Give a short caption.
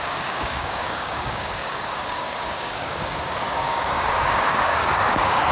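Insects trilling steadily at a high pitch.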